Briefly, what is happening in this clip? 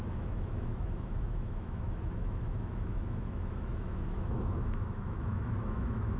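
Steady road noise inside a car's cabin at highway speed: a low rumble of tyres and wind.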